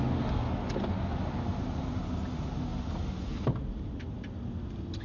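A Porsche driving through town, heard from inside the cabin: steady engine and road hum that slowly eases off. There is a single sharp click about three and a half seconds in, and the sound cuts off abruptly near the end.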